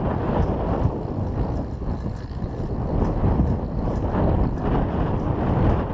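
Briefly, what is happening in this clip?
Case 730 tractor running, heard under heavy wind buffeting on the microphone, with scattered knocks from the plow.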